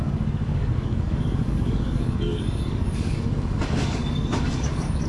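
Road vehicle on a highway: a steady, loud low rumble of engine and road noise, with a few faint clicks about three to four seconds in.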